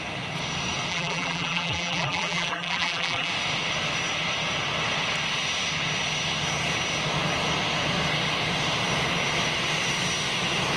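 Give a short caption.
Airbus A320-214's twin CFM56-5B turbofan engines at taxi power: a steady jet whine with several fixed tones, growing steadily louder as the airliner rolls closer.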